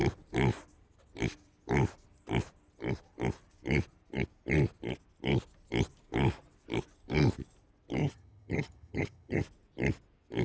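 Pig grunts repeating in a steady, even rhythm, about two to three a second.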